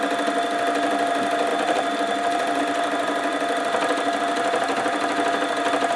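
Simplicity 12-needle electric felting machine running steadily as its needles punch wool into a soft base, giving an even mechanical hum. There is little crunching noise because the base is soft.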